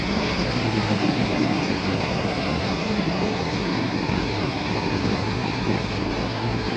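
Fast-flowing river swollen by heavy rainfall, its floodwater rushing with a steady, unbroken roar of water.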